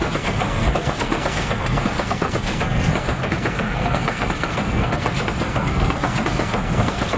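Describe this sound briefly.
Freight train's diesel locomotive approaching and running past.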